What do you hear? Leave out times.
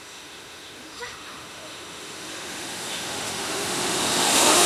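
Outdoor background.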